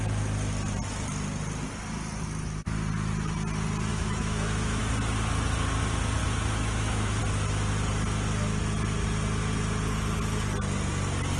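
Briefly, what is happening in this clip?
A couple of knocks.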